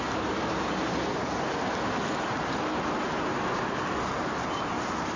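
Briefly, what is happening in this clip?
Steady noise of road traffic passing on a multi-lane city street.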